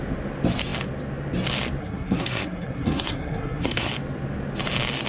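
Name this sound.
arc welder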